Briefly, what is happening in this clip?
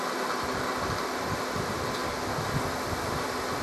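A small square cooling fan running steadily with an even whirring hum.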